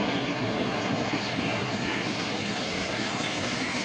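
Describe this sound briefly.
Airbus A340-300 airliner's four CFM56 turbofans on landing approach: a high whine with a rumble beneath that grows loud as the jet passes close by, its pitch falling as it goes past.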